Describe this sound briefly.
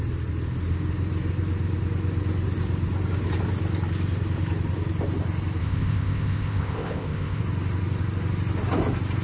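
Diesel engine of earthmoving machinery running steadily under work.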